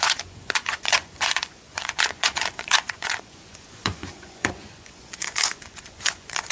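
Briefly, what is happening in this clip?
3x3 speed cubes being turned quickly by hand: irregular runs of plastic clicks and clacks as the layers turn, with short pauses between runs.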